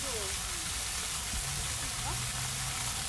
Bergisch Gladbach, Konrad-Adenauer-Platz, Brunnen
Brunnen, Geplätscher, Bergisch Gladbach, Konrad-Adenauer-Platz